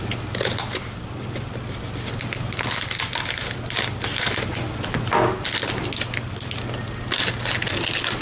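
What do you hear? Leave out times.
Foil wrapper of a My Little Pony trading-card booster pack being handled and torn open. Scattered crinkles come first.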